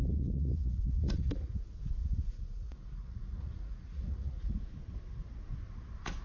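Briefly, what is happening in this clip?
Hand-made Osage orange longbow, drawing 61 pounds, being shot again and again.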